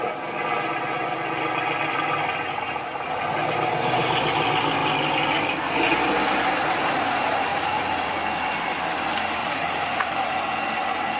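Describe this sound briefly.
A car door thumps shut.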